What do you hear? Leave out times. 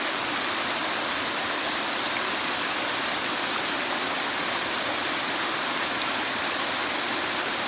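River water spilling over an inflatable rubber weir and churning into white water below it.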